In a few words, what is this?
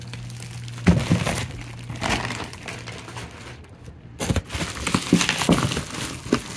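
bubble wrap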